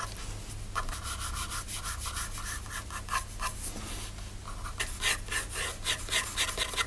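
Graphite pencil scratching across drawing paper in quick, repeated shading strokes, several a second, growing louder and denser about halfway through.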